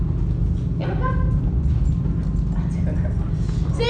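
A German Shepherd puppy gives a short high whimper about a second in, over a steady low hum.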